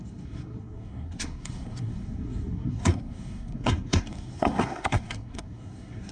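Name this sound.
eating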